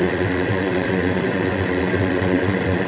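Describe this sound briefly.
A small electric blower or fan running steadily: an even rushing hiss with several steady hum tones underneath, typical of a hot air rework station or fume extractor on a soldering bench.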